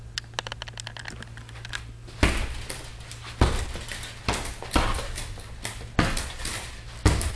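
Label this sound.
punching bag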